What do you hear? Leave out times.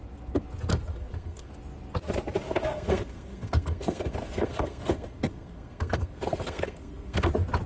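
Plastic drink bottles and cans being set into a refrigerator's plastic door bins and shelf organiser: a string of irregular knocks and clunks. Under them runs the steady low rumble of a construction machine's engine.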